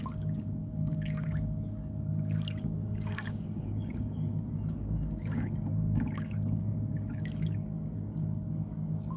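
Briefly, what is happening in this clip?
Donut boat's motor running with a steady low hum, while water laps and splashes against the hull in many short splashes.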